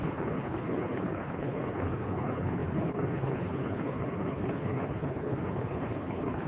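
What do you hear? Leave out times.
Steady engine and tyre noise inside a moving car's cabin, driving on a hail-covered road.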